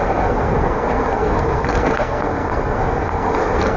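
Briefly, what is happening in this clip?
Bicycle riding along an asphalt cycle path: steady tyre and wind noise on the microphone.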